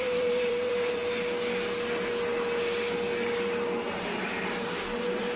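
Hose-fed pet hair dryer blowing steadily into a dog's wet coat: a constant rush of air with a steady whine held at one pitch.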